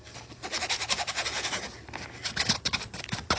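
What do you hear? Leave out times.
Plastic action figures being handled and knocked against each other and the tabletop.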